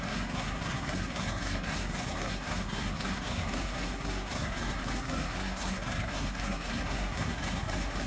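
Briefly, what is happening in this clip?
12-valve Cummins 5.9 L inline-six turbodiesel running at a steady clattering idle just after a cold start in freezing weather without a block heater, blowing black smoke out of a hood stack.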